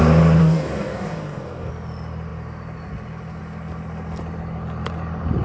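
Vehicle engine running: loud at first, easing off sharply about a second in, then running steadily at a lower level. Two light clicks come near the end.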